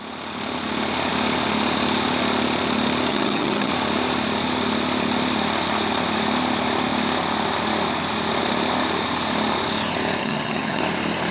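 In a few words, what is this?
light aircraft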